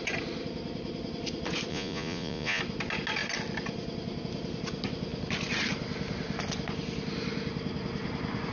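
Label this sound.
floor jack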